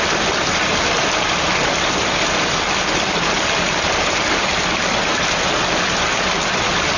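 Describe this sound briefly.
Steady rain falling on a roof: an even hiss with a dense patter of drops that does not change.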